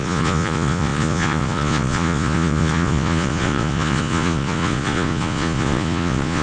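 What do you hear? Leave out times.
Small engine running steadily, driving a pestle-and-bowl grinder that is grinding almonds and poppy seeds into paste, with frequent irregular knocks and clatter from the grinding.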